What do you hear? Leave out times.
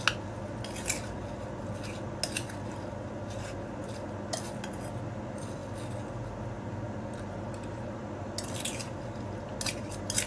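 A spoon clinking and scraping against a ceramic bowl while watermelon cubes and black jelly are stirred together.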